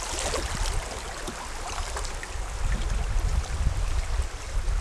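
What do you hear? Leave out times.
River water rushing and splashing over shallow riffles close around a canoe's bow, a steady hiss with a low rumble underneath and small scattered splashes.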